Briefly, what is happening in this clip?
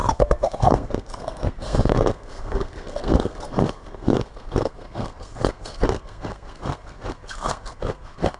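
A person biting and chewing chunks of frost-coated ice: dense crunching and crackling throughout.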